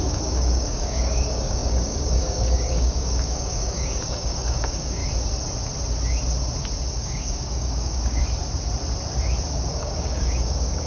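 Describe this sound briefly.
A steady, high-pitched drone from a chorus of summer insects.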